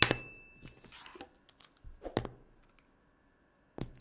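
Plastic felt-tip markers being set down one by one on a paper coloring sheet. There is a sharp knock just after the start, followed by a short ringing tone, then a brief rustle about a second in, and another knock a little over two seconds in.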